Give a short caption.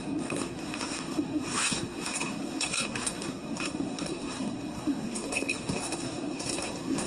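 Spoon stirring thick muffin batter in a glass mixing bowl.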